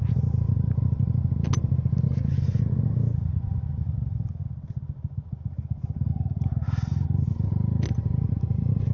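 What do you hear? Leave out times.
Motorcycle engine running during a ride, picked up by the action camera, revving up and easing off several times with rising pitch as it pulls. A few sharp clicks are heard along the way.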